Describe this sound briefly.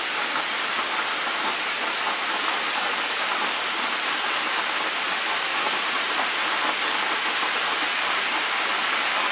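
Waterfall spilling down a rock face and splashing onto the ledges and pool below: a steady, even hiss of falling water.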